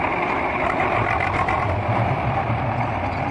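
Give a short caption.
Diesel engines of a backhoe loader and a tractor running at a steady low hum.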